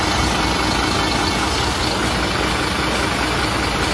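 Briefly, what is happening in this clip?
Emergency vehicle's engine idling, a steady rumble and hiss that does not change.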